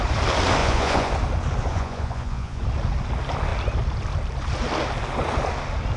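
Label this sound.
sea waves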